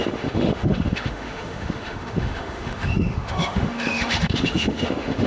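A flock of gulls calling over open water, several short arching cries in quick runs in the second half, with gusty wind rumbling on the microphone throughout.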